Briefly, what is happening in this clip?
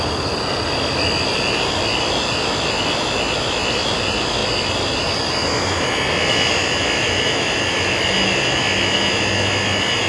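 Small electric motor and plastic gear train of a K'NEX swing ride model running.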